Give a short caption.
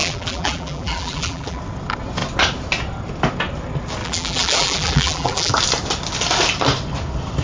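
Trading cards being handled and set down on a glass counter: irregular light clicks and taps, with some brief papery rustling.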